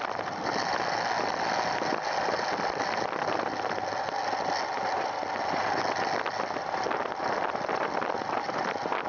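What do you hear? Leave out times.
Royal Enfield Himalayan's single-cylinder engine running steadily as the motorcycle rides along at an even speed, mixed with a steady rush of wind and road noise.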